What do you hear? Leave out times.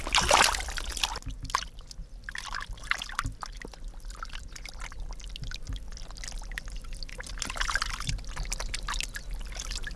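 Hands sloshing and splashing through shallow muddy water and soft mud while groping for stranded fish. The small splashes and trickles are irregular and keep on throughout.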